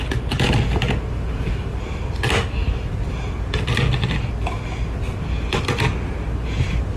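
Plastic stacking rings clicking and knocking together as they are slid onto a ring-stacking tower toy, in a few irregular light clicks, the loudest nearly two and a half seconds in.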